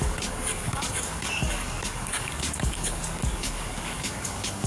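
A football being juggled, struck by foot and knee in an uneven run of sharp thuds, roughly one or two touches a second.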